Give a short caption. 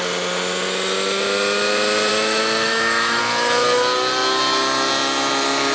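Nitro-powered Align T-Rex 700 radio-controlled helicopter running.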